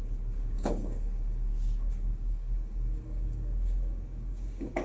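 Two sharp clattering knocks, about four seconds apart, over a steady low rumble, as of hard objects being dropped or struck on a building site.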